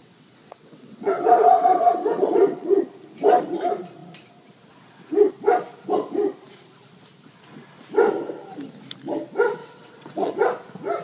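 Black Labrador puppies giving high, short yips and whines. They start about a second in with a run of calls lasting nearly two seconds, then come back in several clusters of two to four short calls.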